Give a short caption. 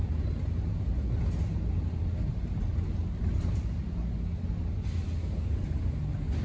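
Double-decker bus's diesel engine heard from the upper deck.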